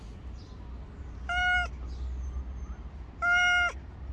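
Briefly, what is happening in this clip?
Tabby stray cat meowing over and over for food.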